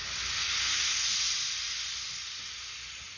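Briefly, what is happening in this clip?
Class 86 steam tank locomotive 86 1333-3 hissing loudly as it blows steam from its cylinder drain cocks while under way.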